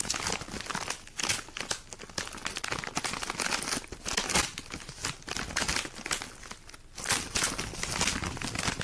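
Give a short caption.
Crisp packet being crinkled and crackled close to the microphone: a loud, dense crackle that keeps going with a few brief pauses.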